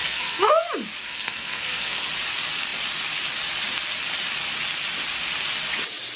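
Pork neck meat sizzling steadily on a hot pan, a continuous hiss. A short voice sound comes about half a second in.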